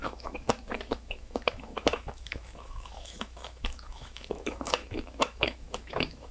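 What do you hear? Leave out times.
Close-up eating sounds from biting into and chewing a soft bun filled with whipped cream and fresh strawberries. Many small crunchy and wet mouth clicks come unevenly throughout.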